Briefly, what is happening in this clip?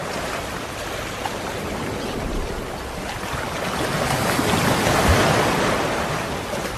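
A soft rushing noise like surf or wind.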